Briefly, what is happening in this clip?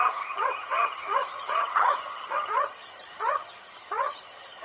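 Indian scops owl calling with short, rising notes.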